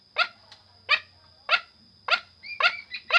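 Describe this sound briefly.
A man imitating junglefowl calls with his own voice, as a lure for hunting.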